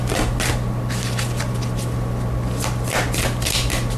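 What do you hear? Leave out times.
A deck of oracle cards being shuffled by hand: faint flurries of quick card clicks and snaps, coming in several bursts with short pauses between them.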